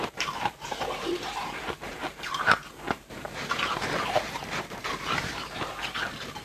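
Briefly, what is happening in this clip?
Close-up chewing and crunching of crumbly white ice in the mouth: a dense, irregular run of crackling crunches.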